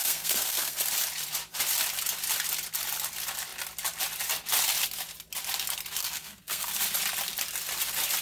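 Aluminium foil crinkling and crackling as hands press and crimp it down over a slow cooker crock, with a few brief pauses.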